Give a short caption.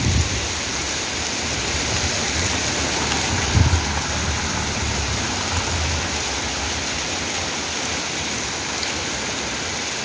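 Hail mixed with rain pelting pavement and grass in a steady, dense hiss.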